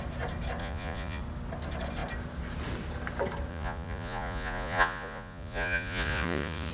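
A transmission cooler being shifted and pressed by hand against a truck's radiator support: irregular rubbing and scraping with short knocks and clicks, the sharpest about four and a half seconds in, over a steady low hum.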